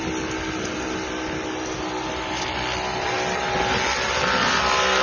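Side-by-side UTV engine running at a steady pitch, then revving higher and louder near the end.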